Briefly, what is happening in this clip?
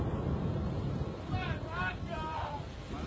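Anchor chain running out uncontrolled through a ship's windlass, a loud steady noise with the windlass brake smoking and sparking as it fails to hold the chain.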